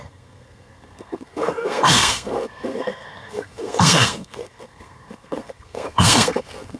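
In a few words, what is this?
sneeze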